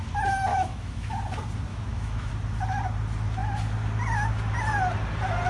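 Young puppies whimpering: about a dozen short, high, wavering cries, several sliding down in pitch, with a steady low hum underneath.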